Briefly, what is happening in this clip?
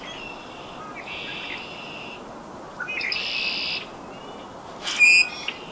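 Wild birds singing and calling: several short high trills.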